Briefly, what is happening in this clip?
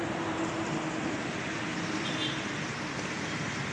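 Heavy rain and road traffic making a steady, dense noise.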